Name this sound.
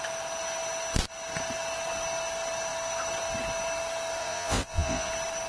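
electric motor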